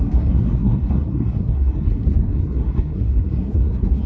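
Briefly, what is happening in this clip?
Boeing 737 MAX 8 cabin noise during final approach and landing: a steady low rumble of the CFM LEAP-1B engines and airflow over the airframe.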